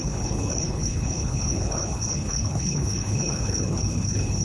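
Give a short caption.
Crickets and other night insects chirring together.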